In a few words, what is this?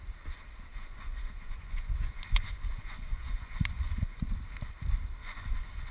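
wind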